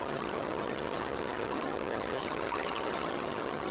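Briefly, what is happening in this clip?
Fast-flowing stream water rushing steadily around the legs of someone wading in it.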